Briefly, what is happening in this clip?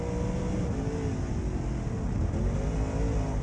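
A dirt late model race car's V8 engine running hard at racing speed, heard from inside the cockpit. Its note holds steady.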